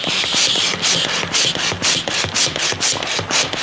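Blue plastic hand balloon pump worked in quick strokes, a rasping rush of air about twice a second as it inflates a balloon.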